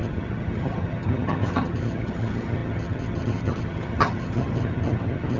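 Passenger train running, heard from the driver's cab: a steady low rumble with a few short sharp clicks or knocks from the wheels on the track, the loudest about four seconds in.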